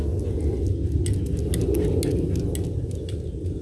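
Breeze rumbling steadily on the microphone, with a scatter of faint, light high-pitched clicks and jingles about a second to three seconds in.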